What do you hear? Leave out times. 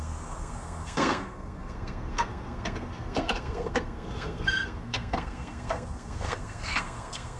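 Clatter of shop equipment being moved and handled: scattered clicks and knocks from a smoke machine, its hoses and battery clips.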